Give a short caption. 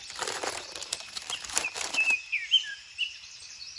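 Birds calling in short, repeated chirps over a steady high insect drone.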